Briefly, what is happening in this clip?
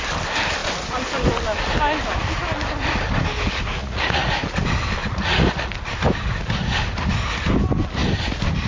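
Hoofbeats and movement of a ridden horse, with a heavy rumble on the microphone and voices in the background.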